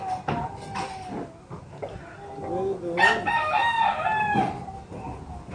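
Rooster crowing: two long crows, the second, louder one starting about three seconds in.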